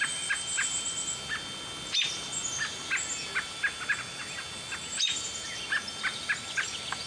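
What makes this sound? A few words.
American robin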